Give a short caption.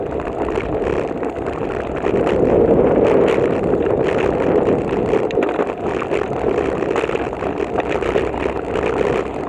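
Road and wind noise of a bicycle riding along a city street, picked up by a camera mounted on the bike.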